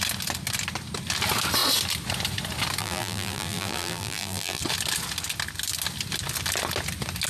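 A small plastic drink sachet being crinkled and torn open by hand, a busy run of short rustles and clicks.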